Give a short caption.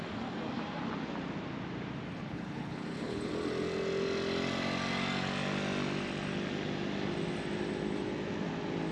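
Rail vehicle running past.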